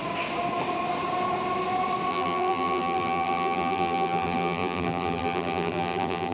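Suburban electric multiple-unit train moving through the station, its electric traction motors giving a steady multi-tone whine over the rumble of the coaches. The whine slowly rises in pitch as the train gathers speed.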